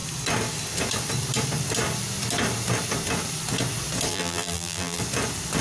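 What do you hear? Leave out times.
Flat steel spatula pressing and scraping a paratha on a hot tawa.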